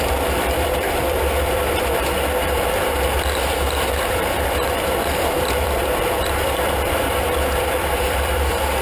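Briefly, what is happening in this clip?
Steady rush of wind and rolling road-bike noise from inside a racing pack, with wind buffeting the microphone of a handlebar-mounted camera and a low hum from tyres and drivetrains.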